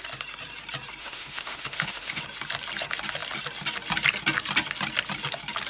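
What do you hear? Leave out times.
Wire whisk beating egg custard in a stainless steel bowl, its wires clicking and scraping quickly and continuously against the metal, while hot milk is poured in slowly to temper the eggs.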